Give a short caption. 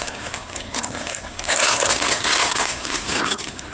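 Plastic zip-lock bags crinkling faintly as they are handled and rummaged through, with a few sharp clicks.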